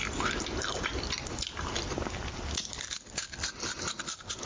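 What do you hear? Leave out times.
Close-miked crunching and chewing of green pea snack crisps: a dense, continuous run of crisp crackles and sharp snaps as they are bitten and chewed.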